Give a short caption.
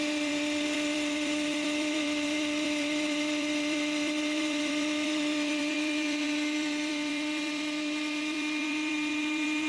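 A Kahchan mini electric blade grinder grinding dry soybeans. A few clicks come first.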